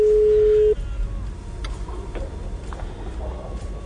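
Telephone ringback tone heard over the line while a call waits to be answered: one steady beep lasting about a second, then faint line hiss with a few soft clicks.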